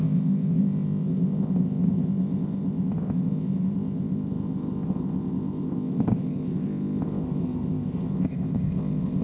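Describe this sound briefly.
Aprilia RS660's parallel-twin engine through a Mivv Delta Race exhaust, running at low road speed under light throttle.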